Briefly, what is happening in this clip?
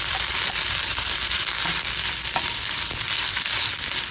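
Grated coconut, shallots, dried red chillies and other chutney ingredients sizzling steadily in a hot nonstick pan as they are stirred with a silicone spatula, with a few light clicks from the stirring.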